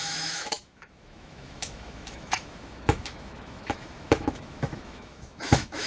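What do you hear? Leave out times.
DeWalt cordless drill running steadily to back out screws, in two runs.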